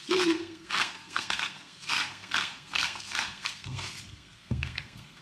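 Hand-twisted salt grinder crunching coarse pink salt crystals, about two twists a second, then stopping. A couple of dull knocks follow near the end.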